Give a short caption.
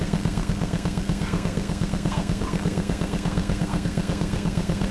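A loud, steady low electrical buzz with a fast, even pulse, the hum of an old home-video camcorder's sound track. Faint, high children's voices call out now and then over it.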